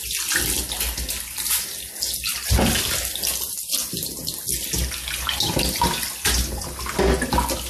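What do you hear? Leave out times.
Kitchen tap water running over fish fillets in a stainless steel colander as hands rub and rinse them, splashing, with a few louder splashes along the way.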